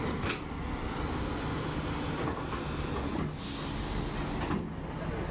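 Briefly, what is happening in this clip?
Diesel engines of heavy hydraulic excavators running steadily under load, with scattered metallic clanks and knocks from the machines working in mud and water.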